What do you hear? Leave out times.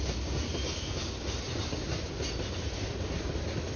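Freight train cars rolling past: a steady rumble of steel wheels with rapid clicking and clacking on the rails.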